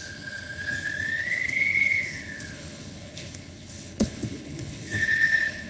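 A thin whistle-like tone that slowly rises in pitch and then falls away, a single sharp click about four seconds in, and then a short steady whistle-like tone near the end.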